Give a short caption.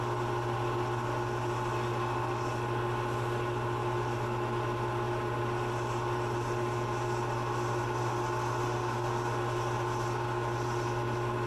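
Lathe motor running with a steady hum while micro-mesh pads polish a spinning acrylic pen blank, with a faint rubbing hiss that comes and goes.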